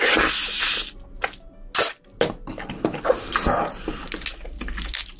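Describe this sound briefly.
Close-miked eating of spicy marinated raw crab (yangnyeom gejang): wet sucking and slurping of the meat out of the shell, with many small crunching and chewing clicks.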